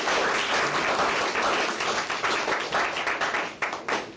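Audience applauding, many hands clapping at once, thinning to a few last claps and dying away near the end.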